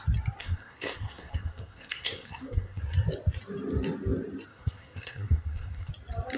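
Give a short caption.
Metal spoon and fork clicking and scraping against a plastic tray while gathering instant noodles, with close-up chewing of a mouthful of noodles. The sharp clicks come irregularly throughout, with soft mouth sounds in between.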